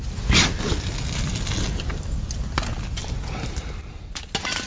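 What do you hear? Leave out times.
Handling noise at an ice-fishing hole: rustling and small clicks and scrapes as fishing line is pulled in by hand.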